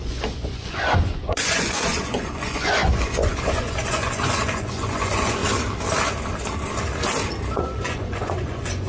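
Metal wire shopping cart rattling and clattering as it is pushed over a store floor, with irregular knocks and clicks, starting about one and a half seconds in.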